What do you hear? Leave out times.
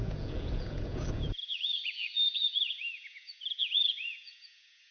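A songbird singing in short phrases of quick high chirping notes, five or so phrases separated by pauses.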